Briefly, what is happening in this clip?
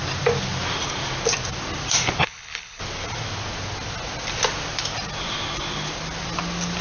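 A few small, sharp clicks and taps from hands working wires and a lighter at an electric PTO clutch on a concrete floor, over a low, steady background hum.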